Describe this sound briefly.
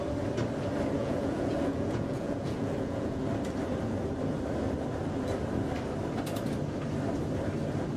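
Vintage SS A1 electric tram, an ASEA car modernised in 1926, running along street track, heard from the driver's cab: a steady rumble of wheels on rail and running gear.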